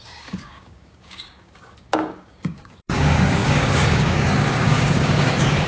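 A few faint clicks and one sharper knock, then an abrupt switch about two and a half seconds in to a loud, steady mechanical rumble with a low hum.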